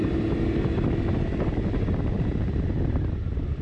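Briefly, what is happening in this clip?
Can-Am Ryker Rally's 900 ACE three-cylinder engine idling steadily.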